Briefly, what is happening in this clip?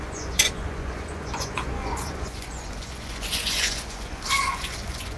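Plastic wrap crinkling and rustling as hands handle and crumple it.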